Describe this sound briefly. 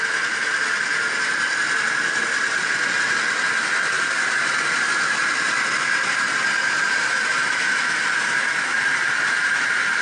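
Model railway train running around the track: the locomotive's small electric motor whines steadily and the wagon wheels run on the rails.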